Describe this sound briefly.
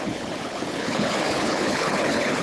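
Ocean surf.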